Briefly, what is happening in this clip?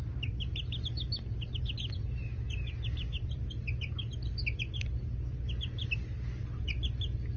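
Young chickens cheeping: quick runs of short, high-pitched peeps, over a steady low hum.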